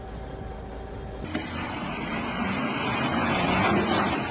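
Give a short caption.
Volvo excavator's diesel engine running at a steady speed, a constant hum with two steady tones that slowly grows louder.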